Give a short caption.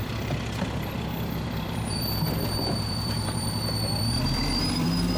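Mack MR rear-loader garbage truck's diesel engine running, speeding up and slowing several times as the rear packer cycles and the truck moves up to the next stop.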